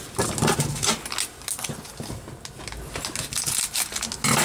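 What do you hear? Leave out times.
Thin clear plastic wrapper crinkling and crackling as it is handled and cut open with scissors.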